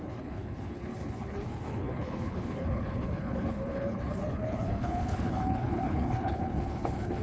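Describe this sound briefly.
Airbus A350's Rolls-Royce Trent XWB jet engines spooling up to takeoff thrust, heard inside the cabin.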